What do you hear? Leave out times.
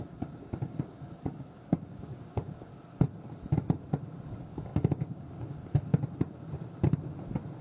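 Aerial firework shells (Japanese uchiage hanabi) bursting in a rapid barrage.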